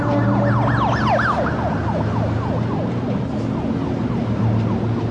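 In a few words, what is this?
siren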